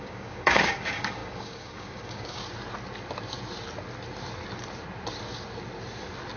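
Breadcrumbs poured onto raw ground beef and eggs in a mixing bowl, with a sharp loud noise about half a second in, then hands squishing and kneading the meat mixture.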